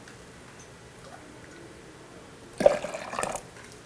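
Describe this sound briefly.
Brewed tea poured from a metal measuring cup into a blender jar.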